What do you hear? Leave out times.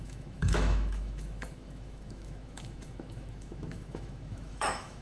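Thick urad dal batter being beaten in a bowl.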